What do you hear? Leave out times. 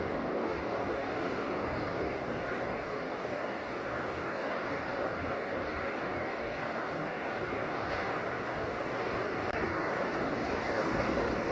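Steady rushing wind noise on the microphone, over the faint rumble of a train moving away in the distance.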